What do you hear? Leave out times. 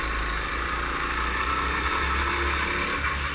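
Go-kart engine running under the driver's throttle through a lap, its pitch rising on the straights and dipping into the corners, heard onboard from the kart in an enclosed concrete hall.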